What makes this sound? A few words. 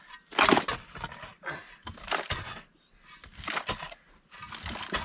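cracking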